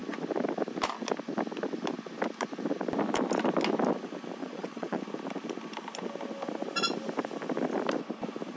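An aluminium heatsink and a screwdriver being handled on a wooden workbench: a dense run of clicks, knocks and rustle, with a short ringing metal clink about seven seconds in.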